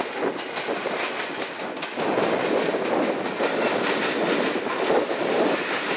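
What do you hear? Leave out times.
Empty double-stack intermodal well cars of a BNSF freight train rolling past close by: a loud, steady rumble with a fine clatter of wheels on rail.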